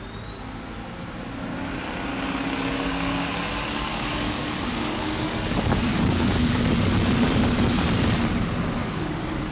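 Turbocharged Dodge 440 big-block V8 pulling hard, heard from inside the cab, with the whine of its BorgWarner 84 mm turbo. The whine climbs in pitch over the first two seconds as the turbo spools up, holds high and steady under load, then drops away suddenly about eight seconds in as the boost comes off.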